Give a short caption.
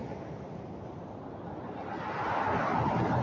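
Road traffic: cars driving past on a highway one after another, each swelling up and fading away as it goes by, about six passes in all.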